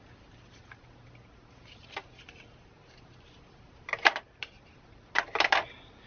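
Small plastic ink pads clacking against each other and against a hard plastic caddy tray as they are set in and stacked. A few faint taps come first, then two clusters of quick clicks in the second half, the later one louder.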